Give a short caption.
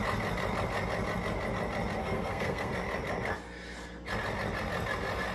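A man imitating by mouth an inline-six diesel idling, semi-truck style.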